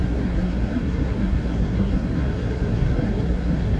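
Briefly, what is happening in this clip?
Empty rock train of open-top aggregate cars rolling through a grade crossing.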